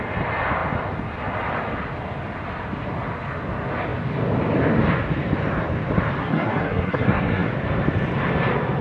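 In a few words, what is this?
jet airliner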